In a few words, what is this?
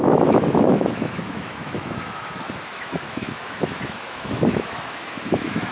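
wind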